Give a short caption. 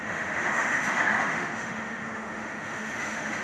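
A Caterpillar excavator and track loader working a demolition site: diesel engines running steadily under the clatter and crunch of broken concrete being grabbed and dropped.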